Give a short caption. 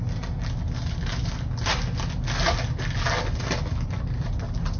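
Crinkling, rustling and clicking as a sealed box of football trading cards is opened and the cards inside are handled, over a steady low hum.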